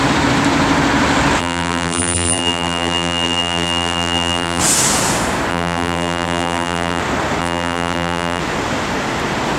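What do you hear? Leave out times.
City street traffic noise: a steady hum of passing vehicles.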